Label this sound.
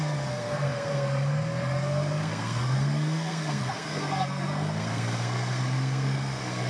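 car engine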